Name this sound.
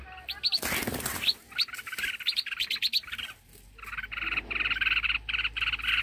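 bird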